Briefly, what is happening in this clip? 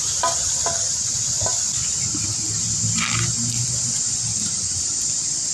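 Steady high-pitched chorus of forest insects.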